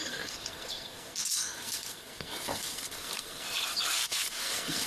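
Wire-mesh cage trap clinking as it is handled and set, then a knife cutting through an apple: a run of sharp, irregular clicks and knocks. Birds chirp faintly near the start.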